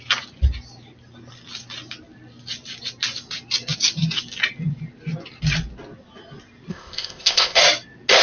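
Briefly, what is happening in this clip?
Scattered clicks, rustles and short scraping noises.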